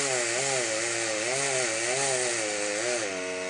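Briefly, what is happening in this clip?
Two-stroke chainsaw cutting into the trunk of a standing tree to fell it.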